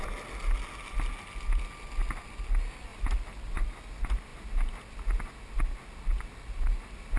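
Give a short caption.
A small electric motor's whine holds steady.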